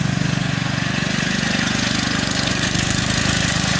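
Kohler K91 single-cylinder four-stroke engine on a British Anzani Lawnrider ride-on mower running steadily while mowing, with an even, rapid firing pulse. It gets louder about two and a half seconds in.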